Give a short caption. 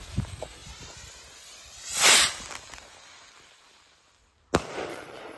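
Firework rocket with a lightning-and-thunder effect.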